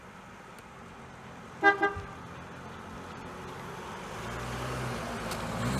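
Two quick toots of a car horn, then a 1964½ Ford Mustang's 170 cubic-inch straight-six engine approaching and passing, growing steadily louder and loudest at the very end as the car goes by.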